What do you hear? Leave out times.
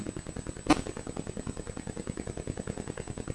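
Broom head shaken back and forth in the air.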